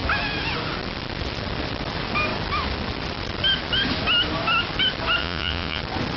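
Yorkshire terrier puppy whimpering: a high whine near the start, then about eight short high-pitched whimpers in quick succession in the second half.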